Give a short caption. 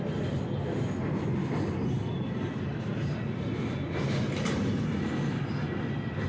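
Train running across a steel truss bridge, heard from aboard.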